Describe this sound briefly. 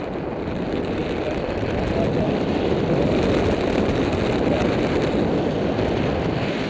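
Wind rushing over a camera microphone in gliding flight under a tandem paraglider: a steady rush that swells and eases a little, with no engine.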